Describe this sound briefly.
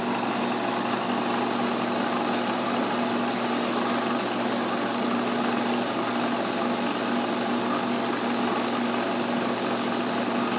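Steady hum and whir of a running reef aquarium's pumps and equipment: one constant hum with a fainter high whine over an even wash of noise, unchanging throughout.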